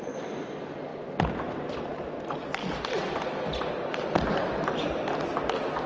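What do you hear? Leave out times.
Table tennis serve and rally.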